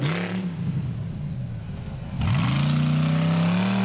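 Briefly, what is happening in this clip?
Rock bouncer's stroked LS V8 engine revving hard and backing off over and over as the buggy is driven flat out on a dirt track, its pitch climbing and dropping with each throttle swing.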